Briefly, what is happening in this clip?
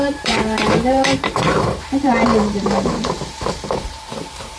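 A utensil clicks and scrapes against a pot as food is stirred.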